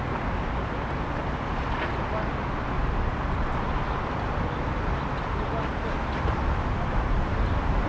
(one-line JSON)
{"title": "bulwar Xawerego Dunikowskiego, Wrocław, Polska - Riverside Afternoon Near the Bridge", "date": "2021-07-20 15:00:00", "description": "Windy Tuesday afternoon. Recorded with Sony PCM D100 on a Rycote suspension and Manfrotto Pixi mini tripod. In addition to the standard Sony windscreen, I have used Rycote Baby Ball Gag, but still, some wind has gone through.", "latitude": "51.11", "longitude": "17.05", "altitude": "121", "timezone": "Europe/Warsaw"}